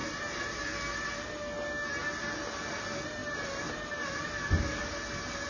madrid, Calle de Isaac Peral, dentist
Madrid, Spain